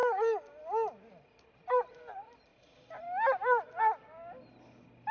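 Canine yipping and whining: short, high, bending calls in irregular clusters. A low drone from the air tanker's engines comes up underneath from about halfway through.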